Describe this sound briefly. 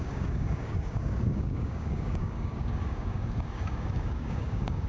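Wind buffeting a handheld camcorder's microphone: a steady, gusting low rush.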